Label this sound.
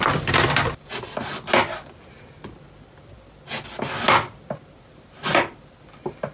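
knife chopping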